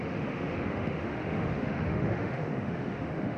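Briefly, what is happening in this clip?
Steady rush of ocean surf, with wind blowing across the microphone.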